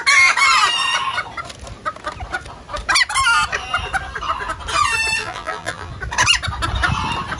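Bantam chickens clucking and calling in several separate bursts, with a rooster's crow among them.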